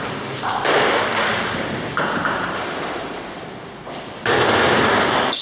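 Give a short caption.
Celluloid-type table tennis ball clicking off the bats and the table, each hit ringing on in the large hall.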